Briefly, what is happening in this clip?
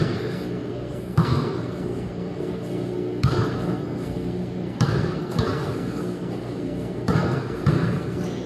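Basketballs bouncing on a hard indoor court floor.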